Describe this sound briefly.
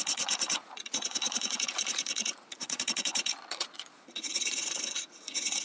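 Hand tool rasping and scraping along a hickory hammer handle clamped in a vise, shaping it into facets.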